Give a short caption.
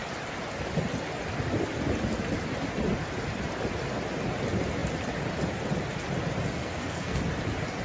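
Heavy rain falling steadily, with low rolling thunder that swells and fades a few times underneath.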